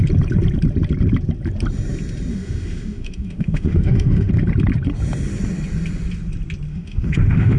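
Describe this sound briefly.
Muffled underwater bubbling and rumble, heard through a sealed camera housing among scuba divers, with many small crackles and clicks.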